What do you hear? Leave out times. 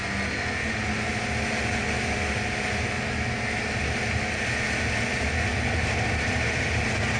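Ski-Doo Freeride 137 snowmobile running steadily at trail speed. Its engine drone and track rumble come through as a continuous noise that grows a little louder across the stretch.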